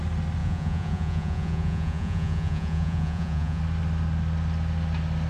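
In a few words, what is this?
skid steer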